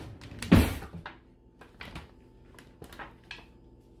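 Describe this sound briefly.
A kitchen door, cupboard or oven, being worked.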